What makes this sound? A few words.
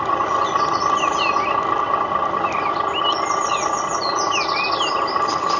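RC truck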